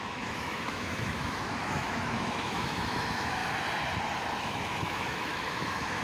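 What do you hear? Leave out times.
Road traffic passing close by.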